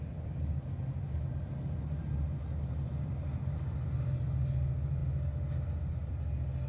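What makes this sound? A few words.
train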